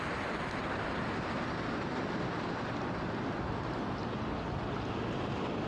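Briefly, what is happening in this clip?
Steady wash of sea surf, with wind buffeting the microphone.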